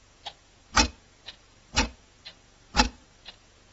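Analog clock ticking quietly and steadily, about two ticks a second, with a stronger tick on each second and a softer one halfway between.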